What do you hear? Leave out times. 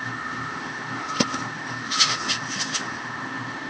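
Small metallic clicks and clinks as the rear brake pads and wear sensor of a 2017 Mini Cooper are handled and worked out of the brake caliper.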